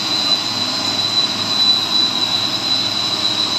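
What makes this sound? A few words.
truck engine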